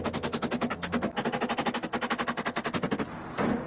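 Hammer tapping a wood block to drive a snowmobile slider onto the skid rail: a fast, even run of sharp taps, about a dozen a second, then two heavier knocks near the end.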